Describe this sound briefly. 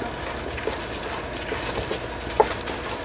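Food preparation: scattered clinks and knocks of utensils and dishes over a steady sizzling hiss.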